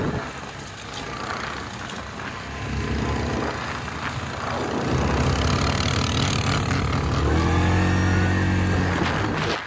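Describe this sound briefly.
ATV engine on a Yamaha Grizzly 700 quad, heard from the handlebars, revving up and easing off under throttle as it drives across rough ground, with wind and rushing noise over the microphone.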